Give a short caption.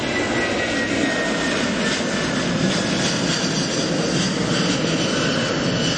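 Airbus A330-200's twin Pratt & Whitney PW4000 turbofans at takeoff power.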